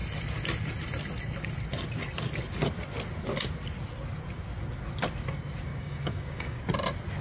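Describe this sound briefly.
Wet, squelching sounds of a fillet knife cutting catfish flesh against a plastic table, with scattered sharp taps and clicks.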